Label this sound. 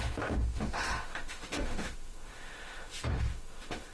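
knocks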